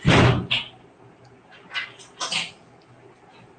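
A single dull thump about half a second in, with a smaller knock just after it and a few faint short noises later on.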